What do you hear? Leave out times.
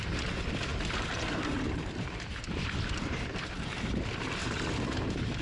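Wind rushing over the microphone and tyres rolling on a dirt trail as a mountain bike is ridden at speed. It is a steady noise that swells and eases.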